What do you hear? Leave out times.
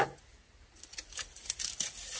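Thin clear plastic bags rustling and crinkling in short, irregular bursts as bundles of incense sticks are handled and slid into them.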